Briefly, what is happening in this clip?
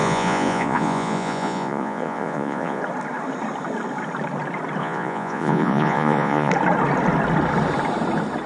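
Scuba diver breathing through a regulator, heard underwater: two short hissing inhalations and three longer bubbling exhalations, over a steady muffled noise.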